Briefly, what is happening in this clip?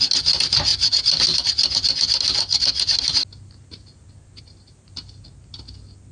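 Toothbrush scrubbing the grimy, rusty metal base of an old snap mouse trap in fast back-and-forth strokes.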